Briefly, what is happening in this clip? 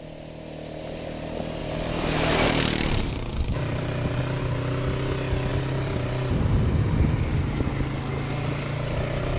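Polaris Sportsman 570 ATV's single-cylinder engine running steadily under way on a dirt trail, heard from on board.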